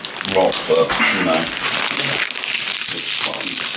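Plastic packing tape crinkling and crackling as it is cut with a utility knife and pulled off a bound person, in a dense run of small crackles that gets busier about halfway through.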